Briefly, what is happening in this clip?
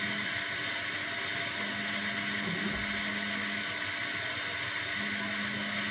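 Bambu Lab P1S 3D printer purging the old white filament out of its nozzle after an AMS filament change.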